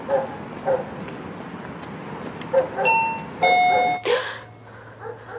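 Two-note doorbell chime, a higher note then a lower a half, about two and a half seconds in.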